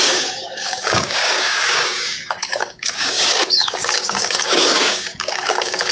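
Hands swishing through a basin of cement-clouded water and squeezing soft wet cement, a steady run of splashing and squelching with many small drips and ticks.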